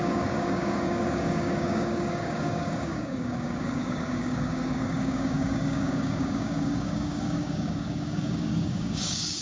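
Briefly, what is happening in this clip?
Volvo FH700 road train's 16-litre six-cylinder diesel pulling a heavily loaded multi-trailer rig past.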